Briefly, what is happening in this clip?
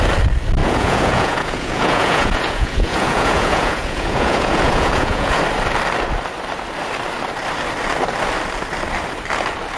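Wind buffeting the microphone of a camera carried by a skier.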